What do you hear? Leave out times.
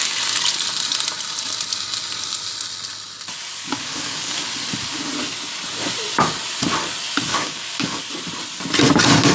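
A rice stir-fry sizzling in a non-stick frying pan while a wooden spatula stirs and scrapes through it, with small clicks and knocks against the pan.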